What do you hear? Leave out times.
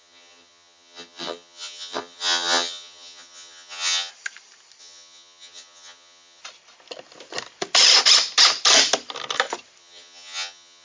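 Cordless drill driving pocket screws into half-inch plywood in quick bursts, in two loud runs.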